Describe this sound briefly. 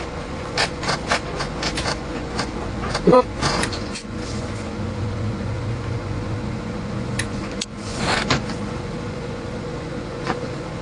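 Clicks and snaps from a surge test bench firing 2 kV transients into a multimeter, over a steady electrical hum.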